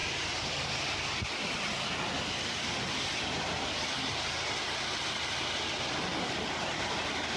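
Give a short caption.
Pressure washer running: the steady hiss of its high-pressure water jet spraying against a house's gutter, window and brick wall, over a low, even machine hum.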